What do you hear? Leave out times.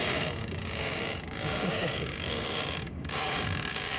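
Gold big-game fishing reel paying line out against its drag, a steady mechanical whir, as a large bluefin tuna takes a run.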